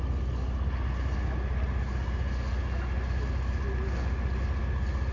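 Diesel engine of heavy site machinery running steadily: a low, fast-pulsing rumble with a faint steady high whine above it.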